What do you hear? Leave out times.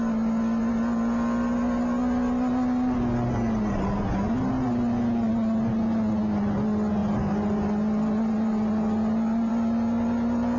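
A Clubman Seven-style race car's engine heard from onboard, held at high revs under power.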